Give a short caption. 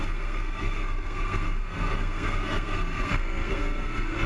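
BMW R 1200 GS motorcycle's flat-twin boxer engine running under way, its pitch rising and falling with throttle and speed changes, with constant rushing wind noise over the camera.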